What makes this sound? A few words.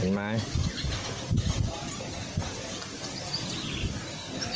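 bird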